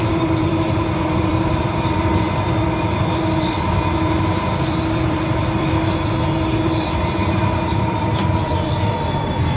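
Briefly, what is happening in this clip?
Solaris Trollino 12 trolleybus under way, heard from inside.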